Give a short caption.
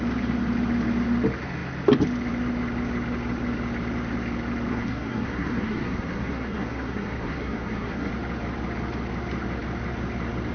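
Rollback tow truck's engine running steadily at raised idle with the hand idler up, a constant hum.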